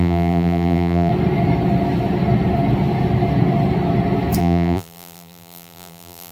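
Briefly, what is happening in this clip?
A loud, steady, low mechanical rumble with a constant hum.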